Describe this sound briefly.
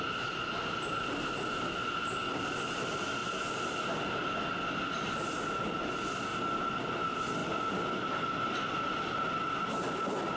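An R179 subway train running through an underground station: wheels rumbling on the rails under a steady high-pitched whine, with repeated clicks of the wheels over rail joints.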